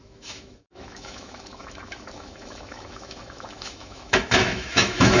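A pot of curry chicken sauce bubbling as it simmers, a steady low bubbling hiss. Two louder stretches of noise come near the end, about a second apart.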